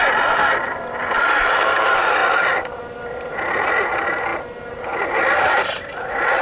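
Micro-scale RC crawler's small electric motor and gear train whining in several bursts as the throttle is worked, with the tyres scraping over loose gravel.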